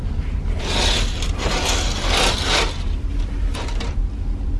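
Fabric curtain being drawn by hand, a rough swishing and rubbing of cloth and runners for about two seconds, then a short second pull. A steady low drone runs underneath, the ferry's engines.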